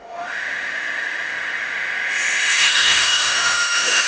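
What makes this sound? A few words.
table saw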